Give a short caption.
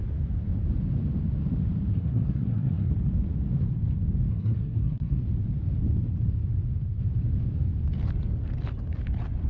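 Wind buffeting the microphone on an exposed mountain top: a loud, continuous low rumble that rises and falls in gusts.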